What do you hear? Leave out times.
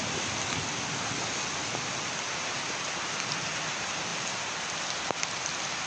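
Heavy tropical downpour: a dense, steady hiss of rain with a few faint ticks.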